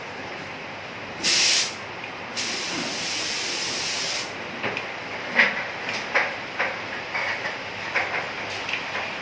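Compressed-air paint spray gun spraying: a short loud blast of hiss about a second in, then a steady spray pass of about two seconds. Afterwards comes a run of short clicks and knocks over a steady background hiss.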